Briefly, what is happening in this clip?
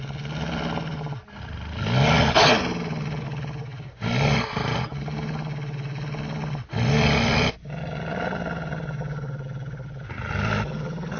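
A wolf growling low and continuously.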